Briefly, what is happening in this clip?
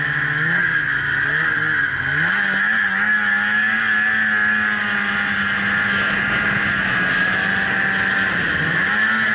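Snowmobile engine running at a steady cruising pitch, with a high whine over it. The engine note dips briefly several times and climbs back as the throttle is eased and reapplied.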